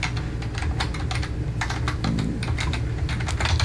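Computer keyboard being typed on: quick, irregular key clicks in short runs.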